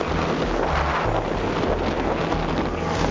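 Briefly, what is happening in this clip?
Steady wind buffeting over the microphone at downhill speed, with the rumble of longboard wheels rolling on asphalt.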